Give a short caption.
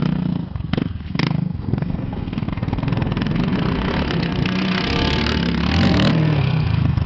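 An ATV engine is first heard running at a distance with a steady pulse.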